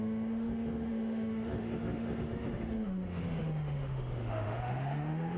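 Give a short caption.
Drift car engine heard from inside its stripped, roll-caged cabin, revving hard through a drift lap.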